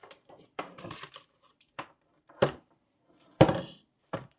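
Irregular small knocks and clatters, with two louder thuds about two and a half and three and a half seconds in.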